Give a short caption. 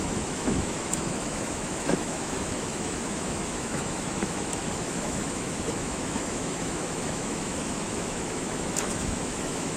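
Steady rush of a fast mountain river in whitewater rapids below a suspension bridge, with a few faint short knocks scattered through it.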